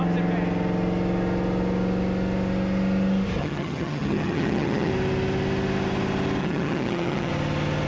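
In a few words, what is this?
car engine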